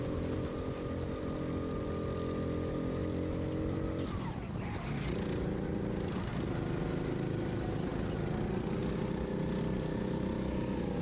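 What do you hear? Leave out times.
Go-kart engine running hard under load.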